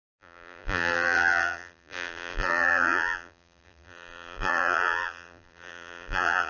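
A man's voice making four high, wavering, breathy wordless cries, each under a second long, with short pauses between them.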